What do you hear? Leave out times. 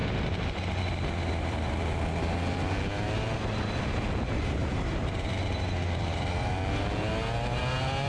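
ROK GP 125cc two-stroke TaG kart engine at full race pace.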